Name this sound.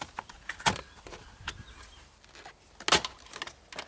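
car trim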